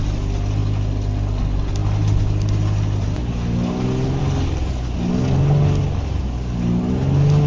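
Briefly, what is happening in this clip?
Four-wheel-drive SUV's engine pulling at low speed over a badly broken road with every drive mode engaged.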